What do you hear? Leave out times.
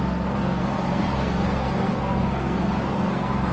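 Steady low machinery drone of a Murasame-class destroyer under way and passing close, two constant hums with a throbbing underneath, over an even hiss.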